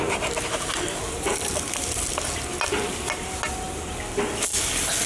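A pancake sizzling on an iron griddle over a wood fire, with a metal spatula scraping and working it on the pan. Three sharp clicks come about two and a half seconds in, and a brief hiss near the end.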